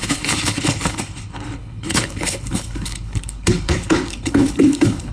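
Crumbly jaggery scraped out of a plastic tub with a wooden spoon into a steel pot of dry panjiri mix, a crackly rustle. About three and a half seconds in comes a quick run of sharp taps, about three a second, as the emptied tub is knocked over the pot.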